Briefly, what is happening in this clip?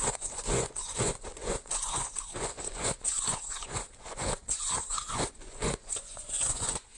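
Teeth biting into and chewing a disc of white frozen ice close to a microphone: a dense, continuous crunching and crackling of ice breaking.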